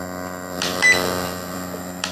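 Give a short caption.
Ultrasonic skin scrubber switched on and running with a steady electric hum, with short button beeps as its modes are changed.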